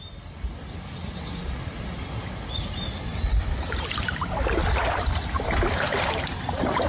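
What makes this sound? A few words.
wading footsteps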